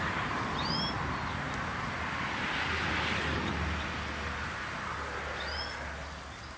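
Steady outdoor hiss with a low rumble, and a bird giving a short, high chirp twice, about half a second in and again about five and a half seconds in.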